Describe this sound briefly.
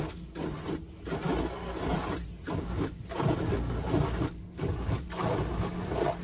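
Heard from inside a car in a Tandem ProTouch touchless car wash: a steady low hum.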